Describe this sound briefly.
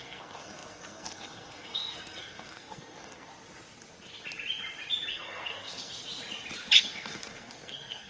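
Bursts of high-pitched chirping calls, repeated in clusters.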